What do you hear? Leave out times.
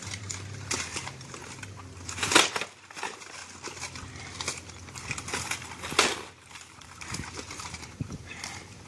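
Armoured sparring.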